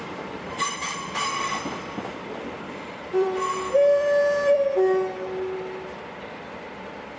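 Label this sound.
diesel locomotive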